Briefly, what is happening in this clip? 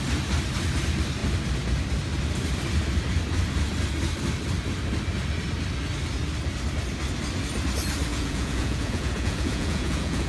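Union Pacific diesel freight locomotives passing under power with a steady engine drone.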